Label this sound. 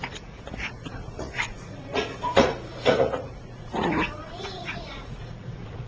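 dog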